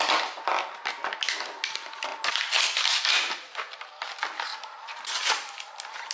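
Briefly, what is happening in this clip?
Plastic blister packs of plug-in air freshener refills being torn open by hand: irregular crinkling and crackling of the stiff plastic and ripping of the cardboard backing.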